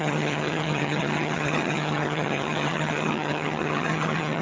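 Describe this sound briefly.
Caterpillar 3412 V12 diesel engine running loudly and steadily at a constant speed.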